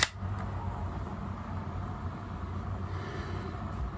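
Carbonated energy-drink can being opened: a short crack and fizz from the pull tab about a quarter second in. A steady low hum follows.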